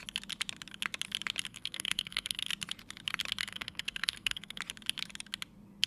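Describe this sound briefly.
Steady, fast typing on a Keycult No.2/65 mechanical keyboard with a brass plate, lubed and filmed Alpaca linear switches and GMK keycaps, broken by a few brief pauses.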